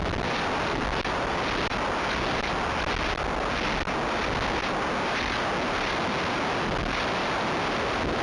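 Loud, steady rush of wind over the microphone of a camera riding on a high-power rocket's airframe in flight, with a few faint clicks.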